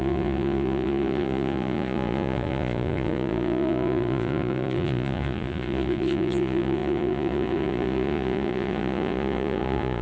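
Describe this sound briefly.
Goggomobil's small air-cooled two-stroke twin-cylinder engine heard from inside the cabin, pulling away and accelerating through the gears.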